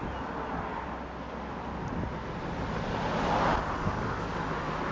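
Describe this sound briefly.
PKP 4015 Karel steam tank engine and its coaches running past, the wheels clicking over the rail joints as the carriages go by and the sound fading.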